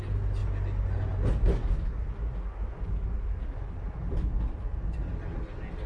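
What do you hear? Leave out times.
Road and engine noise inside a moving vehicle's cabin.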